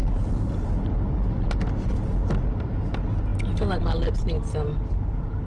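Steady low rumble of car road noise heard inside the cabin while driving. A voice starts up about three and a half seconds in.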